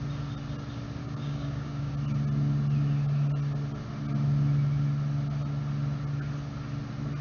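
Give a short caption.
Steady low mechanical hum, like a motor running, that swells and fades several times.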